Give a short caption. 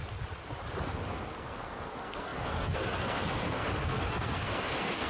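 Surf washing on a sandy beach, with wind buffeting the microphone in low gusts.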